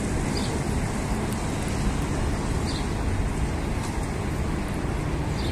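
A bird gives three short, high chirps, a couple of seconds apart, over a steady outdoor background hiss.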